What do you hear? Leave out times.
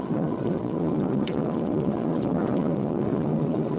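Wind rushing over the microphone of a camera on a moving road bike: a steady, low, rumbling noise, mixed with tyre noise on the paving.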